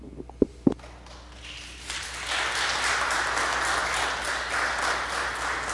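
A small congregation applauding. The clapping starts about one and a half seconds in, swells, then thins out and fades near the end. Two faint knocks come just before it.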